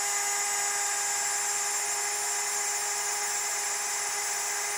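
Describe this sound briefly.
MPCNC router spindle running at full speed while a single-flute end mill cuts 6061 aluminium.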